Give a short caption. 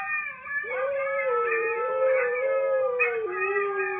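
Dogs howling together in long, wavering howls that overlap: a husky howling duet playing from a laptop, with a dog in the room howling along.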